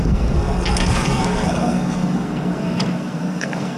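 Handling noise as a small fish is unhooked by hand: a low rumble in the first second or so, then a few sharp clicks, over a steady low hum.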